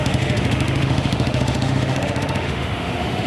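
A motor vehicle engine idling steadily with a fast, even pulse, its level easing a little toward the end.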